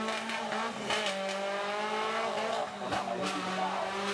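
Off-road 4x4 truck engine held at high revs in a steady drone. The revs dip briefly about three seconds in, and a couple of sharp knocks sound over it.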